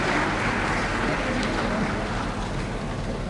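Audience applause, slowly dying away.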